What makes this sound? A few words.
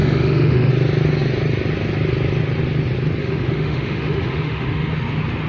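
engine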